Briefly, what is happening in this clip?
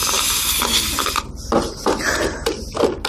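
Light clicks and scraping from hands working a small plastic toy drink-making kit.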